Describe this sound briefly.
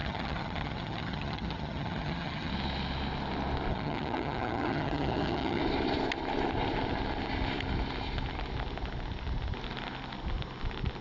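A Eurocopter AS350 Ecureuil single-turbine helicopter flying with an underslung lime-spreading bucket.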